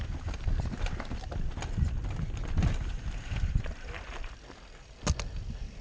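Mountain bike descending a steep, rocky dirt trail, heard from a helmet camera: tyres rumbling over rocks and roots, with frequent clicks, knocks and rattles from the bike and a sharp clack about five seconds in.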